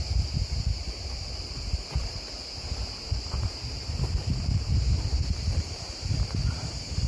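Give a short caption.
A steady, high-pitched insect drone, unbroken throughout, with irregular low thuds and rumbling underneath.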